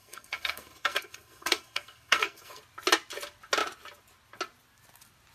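Aluminium cooking pot knocked and clanked repeatedly by a small child's hands, a series of sharp metallic clanks roughly one to two a second that stop about a second before the end.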